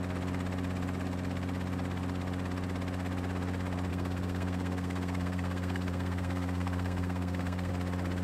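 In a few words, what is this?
helicopter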